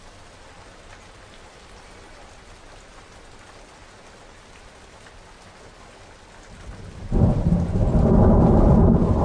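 Steady rain hiss, then a loud thunderclap breaks in suddenly about seven and a half seconds in and rumbles on, deep and heavy.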